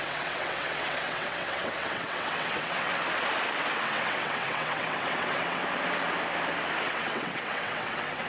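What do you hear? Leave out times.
Nissan Patrol GR 4x4's engine working under load off-road.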